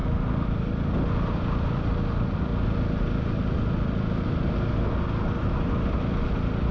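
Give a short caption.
A vehicle engine running steadily with road and wind noise, heard while travelling.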